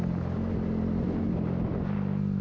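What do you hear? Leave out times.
Yamaha MT-15's single-cylinder four-stroke engine through an Akrapovic full-system exhaust, heard from on board while riding. The engine pitch climbs under acceleration and drops at each gear change, over and over through the corners, with wind rushing past.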